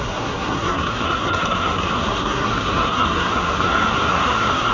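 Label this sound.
ocean surf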